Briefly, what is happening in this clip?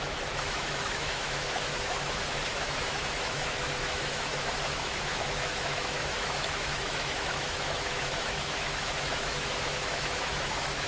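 Rain ambience: a steady, even wash of falling rain, with a few faint steady low tones beneath it.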